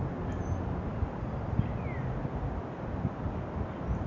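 Steady low outdoor background rumble with a faint, short, falling bird chirp about two seconds in.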